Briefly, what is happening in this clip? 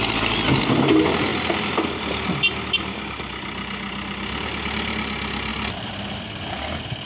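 Diesel engine of a Manitou backhoe loader running steadily while it works, its note shifting a few times, with occasional knocks.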